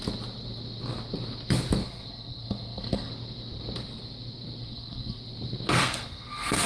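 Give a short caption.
Plastic clips of a Dell E7440 laptop screen bezel clicking and snapping as fingers pry the bezel loose.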